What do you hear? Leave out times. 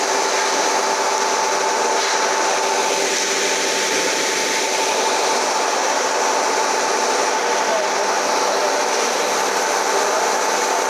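Steady drone of shoe-sole moulding machinery, several held tones over a hiss.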